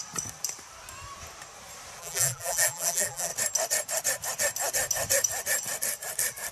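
Hand saw cutting a short log of firewood on a chopping stump, in quick, even back-and-forth strokes, about three to four a second, from about two seconds in. Before the sawing there are a few knocks.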